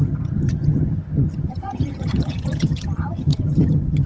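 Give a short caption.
Indistinct talking, with irregular low rumbling noise and a few sharp clicks underneath.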